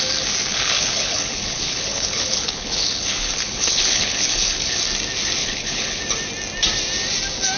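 Foie gras and pieces of bird breast frying in olive oil in a saucepan: a steady sizzle as they are stirred and turned with a utensil, with one sharp tap about six and a half seconds in.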